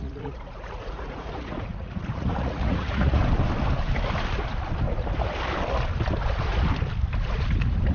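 Wind buffeting the microphone in a low rumble over the steady noise of shallow river water, with the water noise growing louder from about two and a half seconds in.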